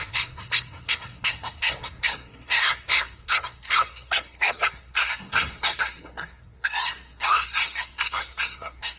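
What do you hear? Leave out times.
Dhole calling.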